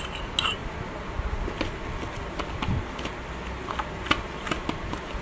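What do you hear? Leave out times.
A spoon stirring crumbly flour dough in a plastic bowl, giving scattered small clicks and scrapes against the bowl over a steady hiss.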